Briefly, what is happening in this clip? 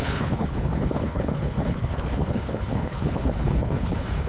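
Wind buffeting the microphone while riding a motorbike, with the engine running underneath.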